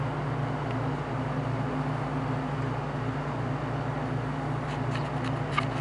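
Steady low hum, like machinery or an air-handling unit running, with a few faint light ticks about four and a half to five and a half seconds in.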